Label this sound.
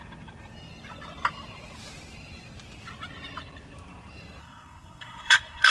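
turkey call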